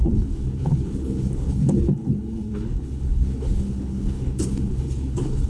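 A motor running steadily with a low hum, with a few light clicks over it.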